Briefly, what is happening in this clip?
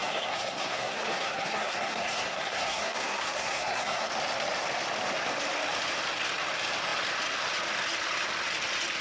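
A small 18-inch-gauge battery-electric open trolley car running on its track, with a steady clatter and rattle of its wheels and running gear.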